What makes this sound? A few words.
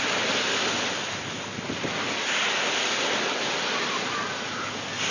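surf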